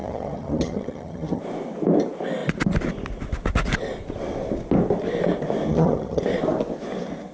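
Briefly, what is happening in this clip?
Irregular knocks and metal clicks from a farrier's long-handled hand tools working on a horse's hoof.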